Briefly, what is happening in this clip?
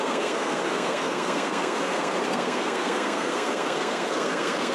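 Steady rushing of stream water, an even hiss with no breaks.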